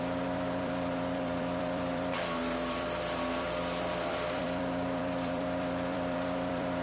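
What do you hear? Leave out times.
Petrol wood chipper running at a steady speed.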